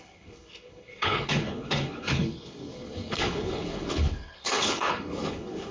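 Off-screen household handling noises: a sharp knock about a second in, then a few more knocks and rustles of things being moved, with a denser cluster near the end.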